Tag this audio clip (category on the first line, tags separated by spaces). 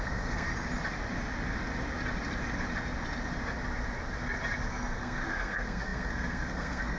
Soundscapes > Nature
phenological-recording artistic-intervention field-recording nature weather-data Dendrophone alice-holt-forest soundscape sound-installation raspberry-pi modified-soundscape data-to-sound natural-soundscape